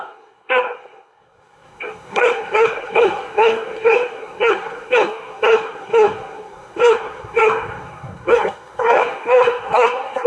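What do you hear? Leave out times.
Young Jämthund (Swedish elkhound) barking steadily at a moose through an enclosure fence.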